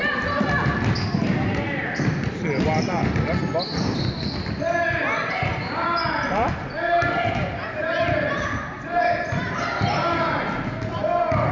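Basketballs bouncing on a hardwood gym floor during play, mixed with sneakers squeaking and players and spectators calling out and talking, all echoing in a large gym.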